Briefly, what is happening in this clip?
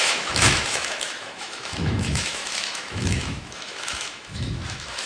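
Performers moving on a stage.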